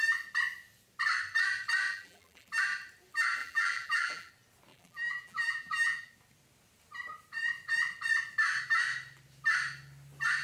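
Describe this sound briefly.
Friction turkey call, a pot call worked with a striker, playing kee-kee runs in imitation of a young wild turkey hen. There are about a dozen runs of short, rapid, high notes with short pauses between them.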